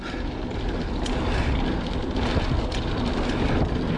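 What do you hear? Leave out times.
Wind rushing over the camera microphone as a mountain bike rides fast down dirt singletrack, tyres rolling on dirt, with frequent knocks and rattles from the bike over bumps.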